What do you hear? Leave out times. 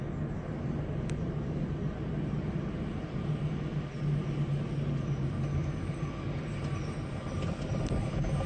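Heavy diesel engines of dump trucks and an asphalt milling machine running with a steady, low rumble.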